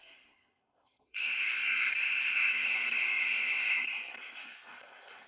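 Gym scoreboard horn sounding one loud, steady blast of about two and a half seconds as the game clock runs out to zero, signalling the end of the pregame warm-up period. It cuts in suddenly and rings on briefly in the gym after it stops, with crowd chatter around it.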